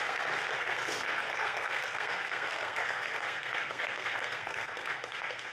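Congregation applauding: a steady patter of many hands clapping, tapering off near the end.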